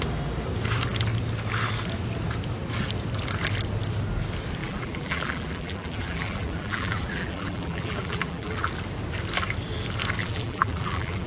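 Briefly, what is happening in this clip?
A bare hand kneading raw chicken pieces in a yogurt, onion and spice marinade in a clay plate: irregular wet squelches and squishes throughout, over a steady low hum.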